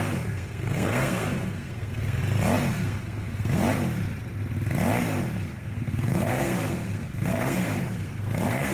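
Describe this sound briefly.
Homemade L-twin motorcycle engine, built from two small single-cylinder engines and breathing through freshly fitted handmade headers and twin mufflers, being revved in repeated throttle blips.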